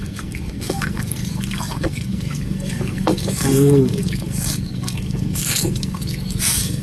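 Water dripping and trickling, with scattered small drops, over a steady low hum.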